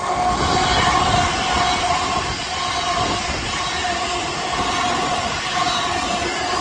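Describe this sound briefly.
GWR Hitachi Intercity Express Train passing at speed.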